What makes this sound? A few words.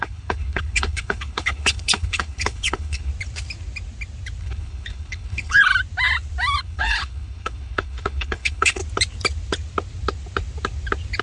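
chopping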